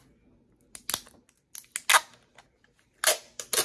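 Clear tape being pulled off its roll in short tugs: a string of brief, sharp ripping noises, a few in the first half and more close together from about three seconds in.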